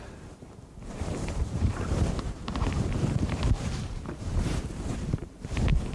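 Irregular low rumbling and rustling noise on the microphone, the kind made when clothing rubs against the mic as the wearer moves his arms.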